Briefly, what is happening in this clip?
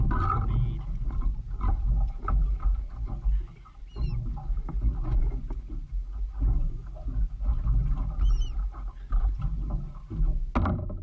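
Water slapping and sloshing against a small boat's hull in irregular surges, with a heavy low buffeting on the microphone and a few sharp knocks on the boat.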